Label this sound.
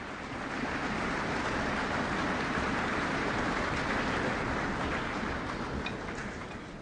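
applause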